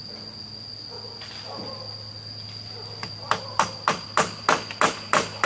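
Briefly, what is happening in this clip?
Hammer driving nails into a timber ladder frame.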